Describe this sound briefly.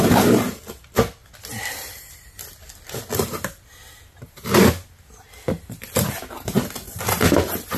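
Cardboard boxes, paper wrapping and a plastic bag being handled as a box is unpacked: irregular crinkling and rustling with scattered sharp clicks.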